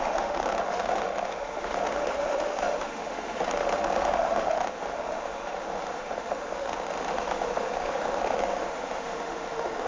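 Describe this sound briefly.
Some knocks and clicks.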